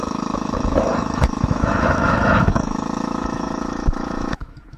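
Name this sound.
boat engine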